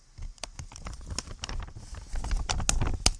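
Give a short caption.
Close-miked tapping and scratching on small handheld objects.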